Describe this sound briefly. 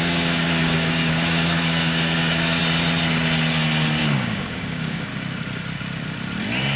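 Honda Grom's 125 cc single-cylinder four-stroke engine running steadily at cruising revs.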